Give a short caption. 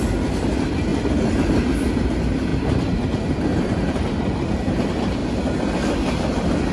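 Union Pacific manifest freight train rolling past at speed: a steady rumble of wheels on rail with clickety-clack over the joints.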